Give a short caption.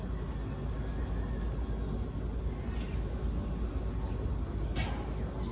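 Guaiabero, a small Philippine parrot, giving short, very high-pitched squeaky call notes that drop in pitch, scattered singly and in quick runs of two or three, about a dozen in all.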